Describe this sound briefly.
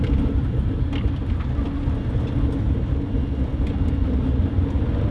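Cabin noise of a small kei car driving on PVC-ringed rear tyres: a steady engine drone over a dense low rumble.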